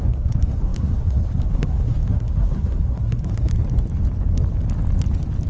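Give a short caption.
Campfire burning: irregular sharp crackles and pops over a steady low rumble.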